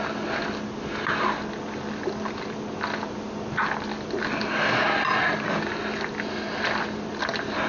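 Spoon stirring chicken salad and mayonnaise in a glass bowl: soft wet squishing with scattered light clinks of the spoon on the glass, the sharpest about five seconds in.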